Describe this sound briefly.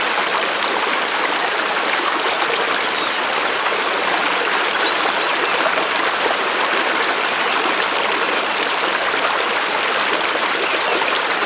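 River water flowing steadily over a stony bed: an even hiss of current with no separate splashes.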